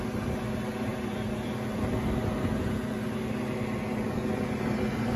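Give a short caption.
Weight-shift microlight trike's engine running steadily at take-off power through the take-off roll and climb-out, a droning note with heavy wind noise on the open cockpit's microphone.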